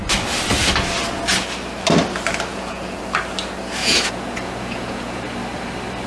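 A foil-lined baking tray of fish fillets being handled, taken from the oven and set on a counter: scattered clicks and foil rustles, with one louder knock about two seconds in.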